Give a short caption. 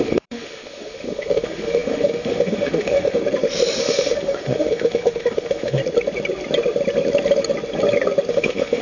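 Underwater sound picked up by a camera in a dive housing: a steady, muffled rush of water.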